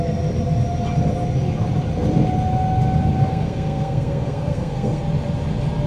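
Kawasaki-CRRC Sifang C151B metro train running, heard inside the carriage: a steady rumble of wheels on the rails with a motor whine that rises slowly in pitch as the train gathers speed.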